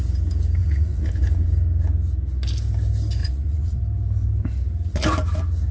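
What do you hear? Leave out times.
A steady low rumble, with a few scattered small sharp clicks and taps.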